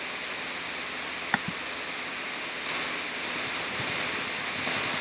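A single computer mouse click, then a louder pair of clicks a little later, followed by a quick run of light keyboard key taps as a filename is typed, all over a faint steady hiss.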